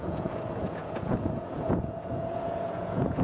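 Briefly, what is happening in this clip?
1993 Club Car DS golf cart driving along a paved path.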